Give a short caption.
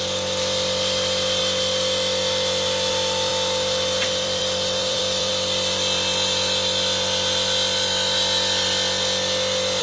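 Compressed air hissing from a hose nozzle in quick on-off blasts with short pauses, blowing dust out of a PC case.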